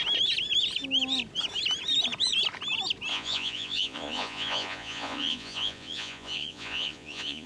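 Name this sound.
duckling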